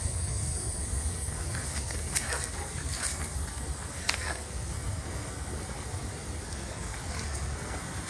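Wind buffeting the microphone as a steady low rumble, with the rustle and squelch of footsteps through wet, flooded grass and ferns in two spells, about one and a half to four and a half seconds in and again near the end.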